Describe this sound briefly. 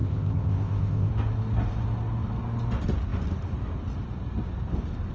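Tosa Electric Railway streetcar heard from inside as it pulls away and runs: the low hum of its traction motors rises in steps as it accelerates, over steady wheel-on-rail noise with a few clicks.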